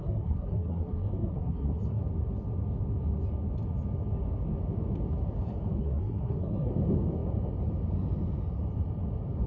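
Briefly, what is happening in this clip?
Cabin running noise of an E5 series Shinkansen: a steady low rumble with a faint whine.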